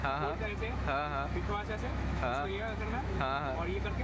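A man's voice speaking briefly over a constant low hum, with another voice in the background whose pitch wavers rapidly up and down.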